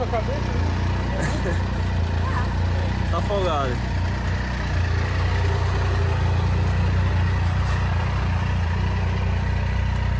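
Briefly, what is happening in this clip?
Triumph Tiger three-cylinder motorcycle engine idling steadily.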